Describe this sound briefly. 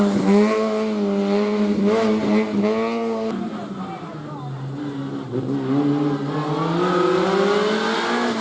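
Peugeot 106 rally car's engine revving up and down through a cone slalom.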